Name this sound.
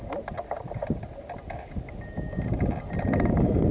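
wind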